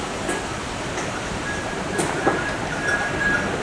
Recording made at the farm of Manuel.
Santa Cruz de Tenerife, Spain